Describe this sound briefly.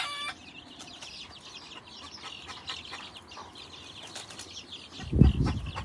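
Chickens clucking and peeping in a steady chatter, with a few louder calls.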